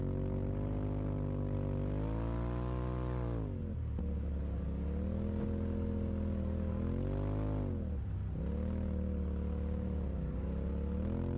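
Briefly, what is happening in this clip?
UTV engine working under load on sand dunes.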